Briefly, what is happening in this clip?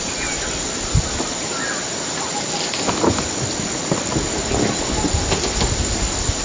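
Steady, high-pitched insect chorus, one unbroken shrill drone.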